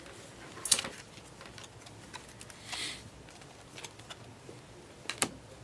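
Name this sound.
trading cards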